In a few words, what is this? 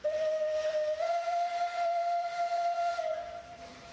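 steam whistle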